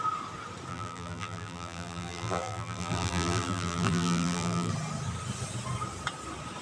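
Curry puffs sizzling in a wok of deep-frying oil, with a few light clinks of a metal skimmer against the steel wok. Under it runs a steady low engine-like rumble, which is the loudest sound.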